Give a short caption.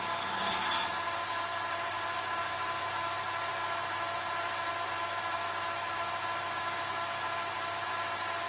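Metal lathe running steadily, its headstock gearing giving a hum with several steady whining tones, as a cutter turns a round bar held in the chuck.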